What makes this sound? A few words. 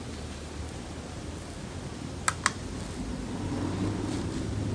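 computer keyboard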